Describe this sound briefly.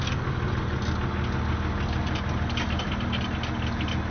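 Renault farm tractor's diesel engine running, heard from inside the cab while the front loader is worked.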